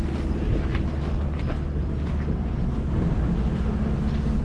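Wind buffeting the microphone, a steady low rumble, with faint footsteps on gravel.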